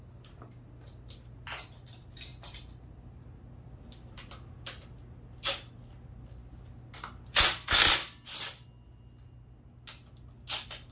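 Scattered metal clinks and knocks of hand tools and parts being handled on a partly dismantled scooter engine, loudest as a quick cluster of knocks a little past the middle. A steady low hum runs underneath.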